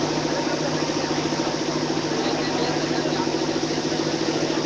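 An engine running steadily at idle, with a fast, even throb, under a loud, constant din.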